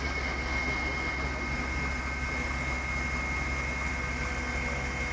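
Heavy engine of a fire appliance running steadily, a constant low drone with a thin steady whine above it.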